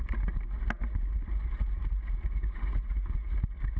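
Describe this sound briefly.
Mountain bike riding fast over a rough dirt trail, heard through a handlebar-mounted action camera's waterproof housing: a loud, steady low rumble of wind and trail vibration, with many small knocks and rattles from the bike over bumps.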